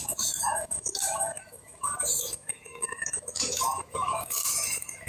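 Close-up eating sounds: biting into and chewing fried catfish (lele goreng), with irregular short crackles and wet mouth smacks.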